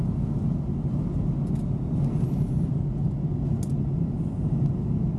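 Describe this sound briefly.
Steady jet-airliner cabin noise at cruise, heard from a window seat beside a Rolls-Royce turbofan engine: a loud, even low drone with rushing air. There are a couple of faint clicks.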